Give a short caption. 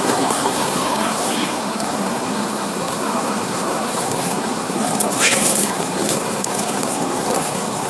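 Steady background hum of distant traffic.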